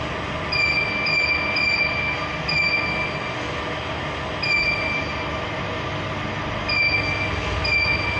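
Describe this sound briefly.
Touchscreen control panel of a check weigher beeping at each key press: about two dozen short high beeps at irregular intervals, often two or three in quick succession, over a steady mechanical hum of machinery.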